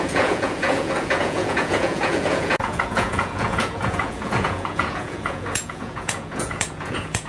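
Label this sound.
hammer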